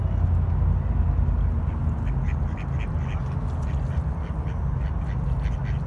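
Mallard ducks quacking: a quick run of short quacks from about one and a half seconds in, with a few more near the end, over a steady low rumble.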